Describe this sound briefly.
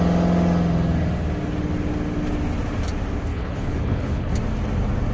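2005 Dodge Magnum on the move: engine and road noise.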